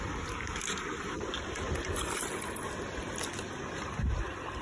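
Shallow stream water running over stones, with wind and handling noise on the phone's microphone and one low bump about four seconds in.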